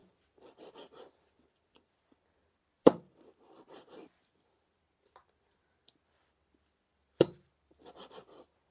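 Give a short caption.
Meat cleaver chopping a chicken into pieces through the bone on a cutting board.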